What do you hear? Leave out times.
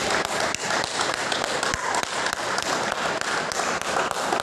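Table tennis balls clicking sharply and irregularly off paddles and tables, from several tables in play at once, in a large, echoing sports hall.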